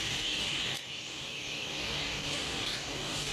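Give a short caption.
TIG welding arc hissing and buzzing while the Fronius Dynamic Wire system feeds the filler wire automatically.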